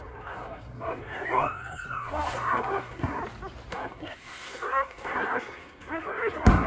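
One-day-old Australian Labradoodle puppies squeaking and whining as they nurse: many short, overlapping squeals that rise and fall in pitch, with one longer whine about a second in. A dull bump sounds near the end.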